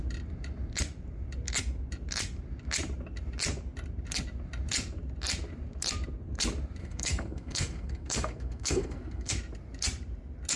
Sound effects > Objects / House appliances
Trying to light with a lighter. Recorded at Johnston Willis Hospital.
Phone-recording, foley, light, lighter